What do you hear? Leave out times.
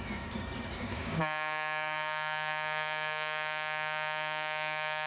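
ALCO RS-3 diesel locomotive blowing its air horn on approach.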